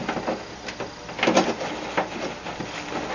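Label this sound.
plastic fastener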